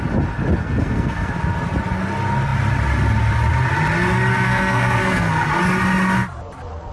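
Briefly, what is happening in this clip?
Motorboat engine accelerating hard, its pitch rising and falling.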